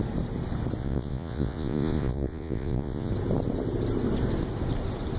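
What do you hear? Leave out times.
Wind buffeting the microphone, a steady low rumble that swells and eases throughout.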